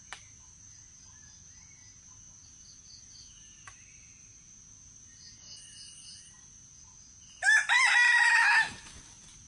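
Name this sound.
rooster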